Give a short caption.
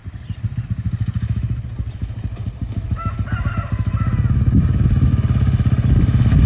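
Small Yamaha underbone motorcycle engine running as the bike rides along a dirt track, growing steadily louder as it approaches.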